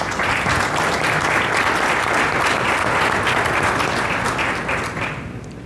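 Audience applauding, a dense patter of many hands clapping that fades out about five and a half seconds in.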